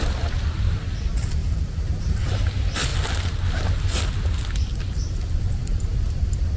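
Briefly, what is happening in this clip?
Hammock tree straps and their metal buckles being handled and threaded: intermittent rustling of the webbing and small clicks, in uneven clusters, with a few footsteps on dry leaf litter.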